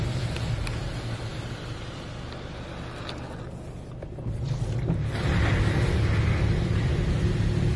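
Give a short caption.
Belanger Vector in-bay automatic car wash spraying water over the car, heard from inside the cabin as a steady rushing hiss over a low machine rumble.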